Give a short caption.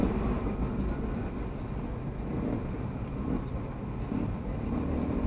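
Engine and road noise heard inside a moving car's cabin.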